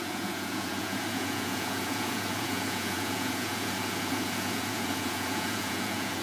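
French fries sizzling steadily as they deep-fry in a frying pan of hot oil.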